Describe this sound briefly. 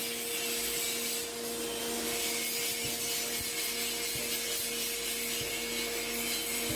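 Grinding machine running steadily, its abrasive wheel grinding metal: a constant hiss of abrasion over an even motor hum.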